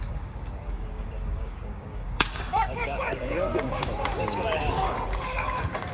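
A low rumble, then a single sharp crack about two and a half seconds in: a baseball bat striking a pitched ball. Distant voices of players and spectators follow.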